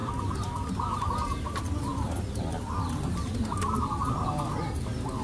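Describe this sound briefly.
Several zebra doves (perkutut) cooing together, their quick runs of repeated coo notes overlapping at about the same pitch with hardly a break, over a steady low background noise.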